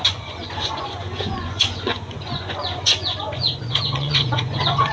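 Chickens peeping nearby, a quick string of short, high, falling calls. Several sharp crunches come from biting and chewing raw vegetables.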